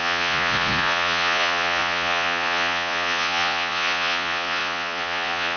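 Loaded freight wagons rolling away along the track: a steady noise of steel wheels on rail, with a couple of low knocks about half a second in.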